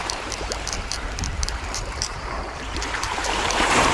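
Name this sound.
waves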